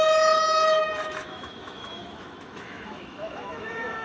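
Brass bugle call ending on one long held note that stops a little over a second in, followed by faint murmuring voices.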